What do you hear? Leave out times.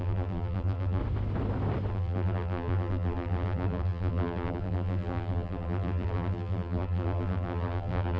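Honda Click 125i scooter's single-cylinder engine running at a steady pitch under load, climbing a steep grade with a passenger aboard. Wind buffets the camera microphone.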